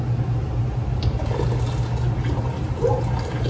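Hot water dripping and trickling as sterilized canning jars are handled in a pot of hot water, with a few faint clicks.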